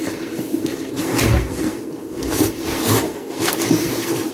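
Cardboard rubbing and scraping as a boxed RC car is slid out of its cardboard shipping carton, with a few soft knocks.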